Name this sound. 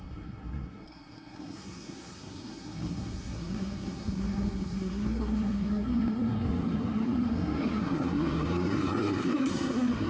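truck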